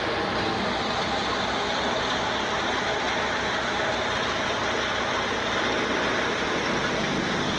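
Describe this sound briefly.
Heavy engine-driven machinery running steadily and loudly, with a fast, even low throb underneath a dense mechanical din.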